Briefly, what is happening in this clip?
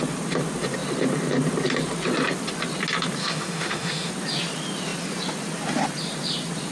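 Phillips screwdriver backing screws out of a 2003 Nissan Pathfinder's plastic door trim panel: scattered small clicks and taps of the tool on the screws and plastic, some sharper than others, with faint short high chirps in the background.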